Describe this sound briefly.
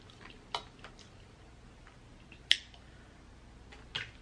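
A few faint, scattered clicks and taps from crab-leg shells being handled and shifted on a platter.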